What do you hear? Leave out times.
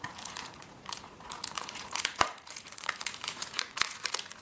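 Crinkling and rustling of plastic packaging.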